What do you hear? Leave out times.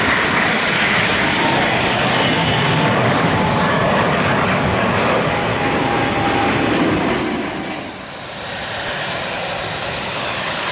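Jet airliner's engines at takeoff thrust as it climbs away, with a tone slowly falling in pitch.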